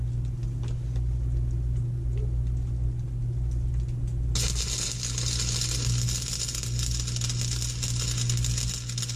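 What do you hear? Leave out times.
AC buzz-box stick welder humming steadily.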